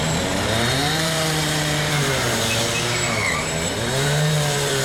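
A firefighter's petrol-engined power saw revving up and holding at high speed. It drops back briefly about three and a half seconds in, then revs up and holds again.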